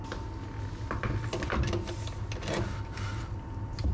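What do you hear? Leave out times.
Springform cake pan being handled on a countertop: scattered metal clicks and knocks as the cake is loosened and the pan's ring is unclasped and lifted off.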